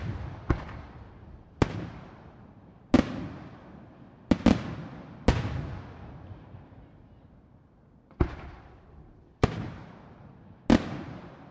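Aerial firework shells bursting overhead: about a dozen sharp bangs at irregular intervals, some in quick pairs, each trailing off in a long rolling echo. There is a pause of about three seconds around the middle.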